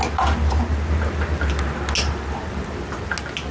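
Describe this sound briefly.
Scattered light clicks and taps from a peach-faced lovebird moving about its wire cage, about six in all.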